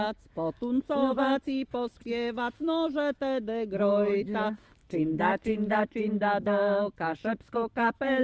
Loryniec - Piosenka Czindo-czindo
Nagrania z badań w ramach projektu : "Dźwiękohistorie. Badania nad pamięcią dźwiękową Kaszubów".